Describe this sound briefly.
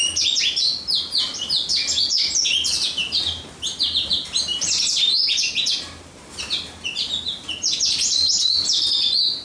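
Male American goldfinch singing.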